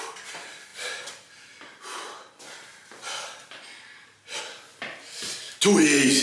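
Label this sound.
grunting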